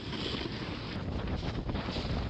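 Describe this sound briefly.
Wind rushing over the microphone of a camera carried down a ski slope, mixed with snowboard edges scraping across packed snow. The noise swells in several louder surges.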